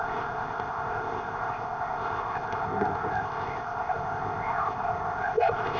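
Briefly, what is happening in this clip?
Flock of geese honking, short calls coming in irregular bunches over a steady background noise.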